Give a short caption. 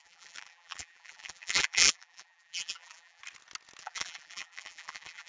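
White plastic conduit pipes being handled and pushed into a four-way plastic conduit junction box on a wooden worktop: irregular plastic scraping, rubbing and clicking.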